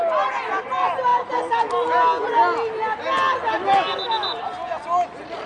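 Several overlapping voices of sideline spectators and players talking and calling out at once.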